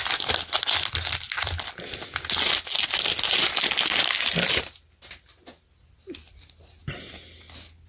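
Foil trading-card booster pack being torn open and crinkled by hand: about five seconds of crackling and tearing, then only faint handling sounds as the cards come out.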